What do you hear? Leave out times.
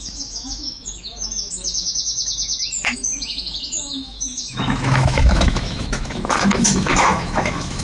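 Small birds chirping in fast, high trills.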